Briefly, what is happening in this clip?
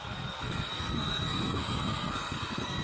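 Corded electric rotary polisher running with a foam pad buffing a painted boat hull: a steady high whine that wavers slightly in pitch, over irregular low rumbling.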